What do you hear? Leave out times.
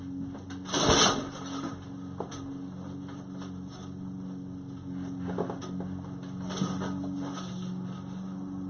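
A bee buzzing as a low, steady hum that swells and fades.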